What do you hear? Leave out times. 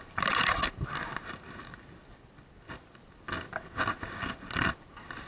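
Mountain bike pushed through fallen pine branches: twigs and boughs scrape and crackle against the wheel and frame in irregular bursts.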